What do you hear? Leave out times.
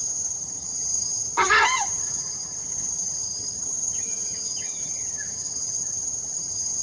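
Southern screamer calling.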